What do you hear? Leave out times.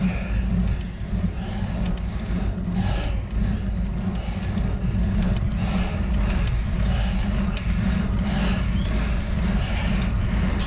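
Low wind and road rumble on the microphone of a bicycle-mounted action camera as a road bike climbs slowly up a steep grade.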